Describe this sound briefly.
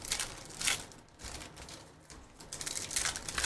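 Foil trading-card pack wrappers crinkling and tearing as they are ripped open by hand, in irregular bursts with short pauses between them.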